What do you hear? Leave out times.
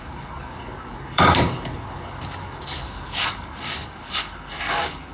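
Wooden spatula scraping and stirring through dry roasted flour in a black pan, working poured jaggery syrup into the powder.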